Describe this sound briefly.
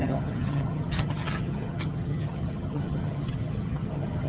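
Indistinct voices of people close by over a steady low rumble, with a few faint clicks.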